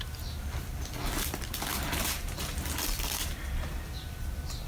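Soft crinkling and rustling in several short bursts between about one and three and a half seconds in.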